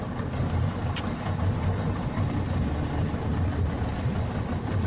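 A steady low hum of an idling motor, with faint splashing from two African finfoots fighting in the water and one sharp click about a second in.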